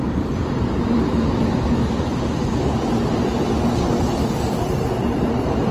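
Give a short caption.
Kyushu Shinkansen bullet train running past close by at low speed.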